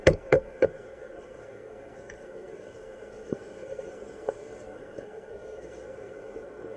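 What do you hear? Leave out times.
Underwater sound picked up by a diver's camera.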